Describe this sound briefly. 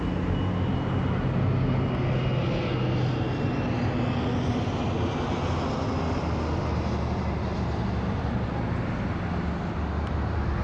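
Embraer 145 regional jet's twin turbofans on landing approach: a steady rushing jet noise.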